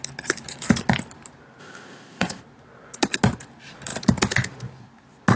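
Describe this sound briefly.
Computer keyboard typing in short runs of keystrokes separated by brief pauses.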